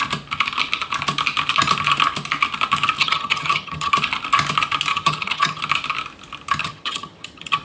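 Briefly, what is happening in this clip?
Fast, continuous typing on a WhiteFox mechanical keyboard fitted with Zealios tactile switches and HyperFuse keycaps.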